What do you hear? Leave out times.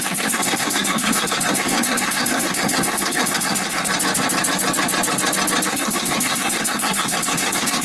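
Toy live-steam engine running steadily, its flywheel spinning: a fast, even beat of exhaust steam over a steady hiss.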